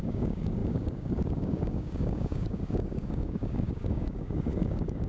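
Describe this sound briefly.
Heavy wind rumble buffeting the microphone of a camera on a moving motorcycle, with the Honda Africa Twin CRF1000L's parallel-twin engine running steadily underneath.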